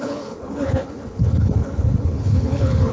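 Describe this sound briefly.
Buzzing of a crowded honeybee colony on an open hive as a brood frame is handled.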